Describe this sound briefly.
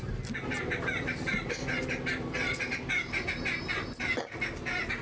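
Wet eating sounds from a man eating oily curry and rice with his bare hand: fingers squelching through the rice and curry, and chewing and lip-smacking with many sharp wet clicks. A steady low hum runs underneath.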